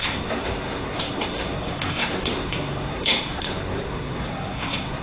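Light taps and rustles of paper ion cutouts being pressed onto a whiteboard: several faint ticks spread out, with a slightly louder tap near the end.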